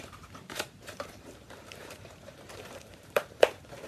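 Stiff dried tissue-paper mask shell being cut to open an eye hole, with light crinkling as it is handled. There are a few faint snips, then two sharp snaps close together near the end, the loudest sounds.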